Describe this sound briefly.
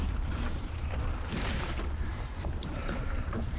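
Wind buffeting the microphone in a steady low rumble while a mountain bike rattles over rough trail, with many short clicks and knocks.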